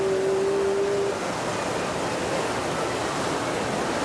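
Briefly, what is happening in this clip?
White water rushing steadily down the rapids channel of a river raft ride.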